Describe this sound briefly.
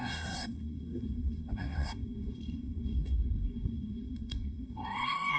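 Baby macaque crying.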